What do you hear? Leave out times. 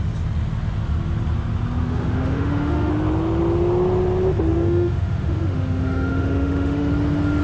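Turbocharged 12-valve VR6 car accelerating hard from a standing start.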